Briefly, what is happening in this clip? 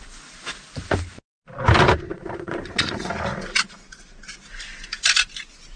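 Small objects being handled and set down on a wooden plank shelf.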